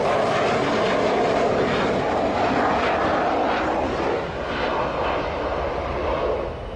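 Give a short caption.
Twin-jet F-4 Phantom II fighters taking off: loud jet engine noise from their J79 turbojets.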